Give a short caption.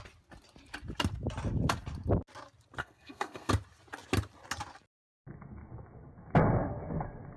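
Stunt scooter clattering on pavement: a run of sharp clacks as the deck and wheels strike the ground during tricks.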